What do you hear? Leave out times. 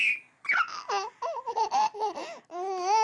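A 10-month-old baby laughing in repeated bouts of giggles, separated by short pauses, with a couple of high squeals among them.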